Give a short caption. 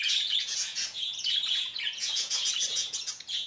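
Budgerigars warbling and chattering.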